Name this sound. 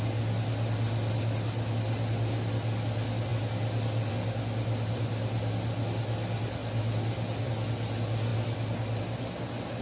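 hum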